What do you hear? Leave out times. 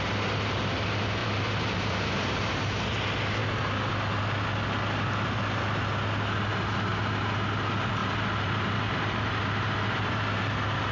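Cab noise of a vehicle cruising at highway speed: a steady low engine hum under a constant rush of road and wind noise.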